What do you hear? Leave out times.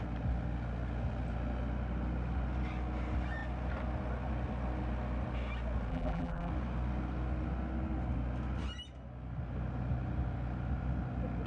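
Mini excavator's diesel engine running steadily while the bucket digs through soil and rubble, with scattered short clicks and knocks of stones.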